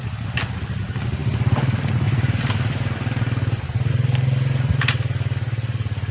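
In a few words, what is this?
engine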